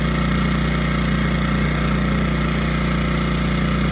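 Energizer eZV2000P inverter generator running steadily in eco mode with no load, heard right at the unit.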